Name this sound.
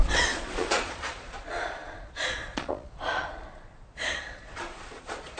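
breathing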